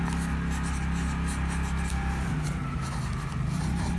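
A pen scratching on lined notebook paper as a short note is handwritten, with small ticks of the pen tip, over a low steady hum.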